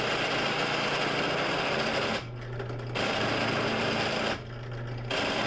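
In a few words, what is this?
drill press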